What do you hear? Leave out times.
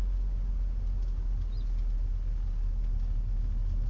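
Peugeot 406 car being driven.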